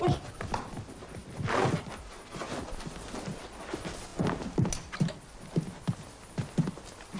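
Irregular knocks and thuds on wooden boards, a dozen or so spread unevenly, the loudest about half a second and four and a half seconds in.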